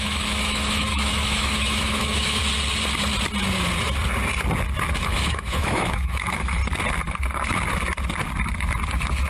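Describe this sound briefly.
Onboard sound of a single-seater race car: engine running at speed with wind noise.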